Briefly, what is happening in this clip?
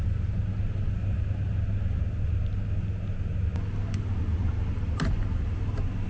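Steady low rumble in a coach's cabin.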